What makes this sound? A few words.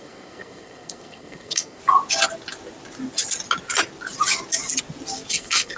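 clicks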